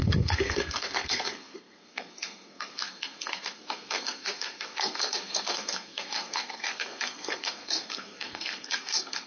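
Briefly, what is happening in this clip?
Computer keyboard being typed on.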